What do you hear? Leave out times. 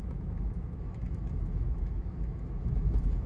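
A car driving at road speed: a steady, low rumble of tyres and engine, with faint scattered ticks and rattles throughout.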